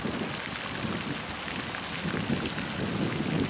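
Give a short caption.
Fountain water splashing steadily.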